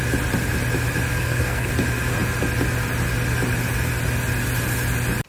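Steady electric hum of a stable's wall fan, a deep drone with a fixed higher whine and faint irregular ticking over it, cutting off suddenly near the end.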